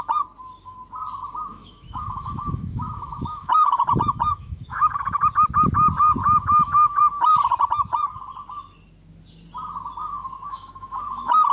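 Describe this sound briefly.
Zebra dove (perkutut) cooing: phrase after phrase of rapid, pulsing coos.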